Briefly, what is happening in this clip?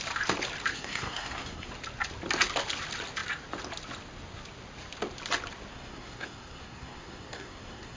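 Water splashing and sloshing in a plastic paddling pool as a dog plays with a boomerball in it.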